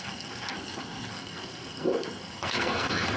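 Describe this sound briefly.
Fur-farm animals in wire-mesh cages.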